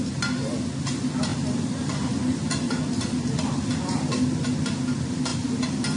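Metal spatula chopping and scraping scrambled egg on a hot teppanyaki griddle: sharp metallic clinks about every half second over a steady sizzle, with a low steady hum underneath.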